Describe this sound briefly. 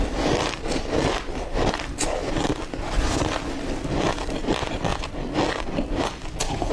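Close-miked crunching of refrozen shaved ice mixed with buckwheat as a mouthful is bitten off and chewed. It makes a dense, irregular run of sharp crackling crunches throughout.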